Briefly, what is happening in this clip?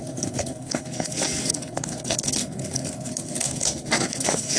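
Irregular light clicks, taps and scrapes of an original iPad being taken apart by hand, as fingers work its ribbon-cable connectors and the edge of its frame.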